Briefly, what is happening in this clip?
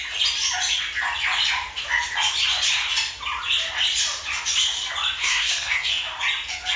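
A recording of superb parrots calling: many short calls overlapping with no break, played on air.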